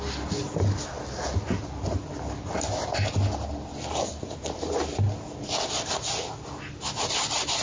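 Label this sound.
sponge scrubbing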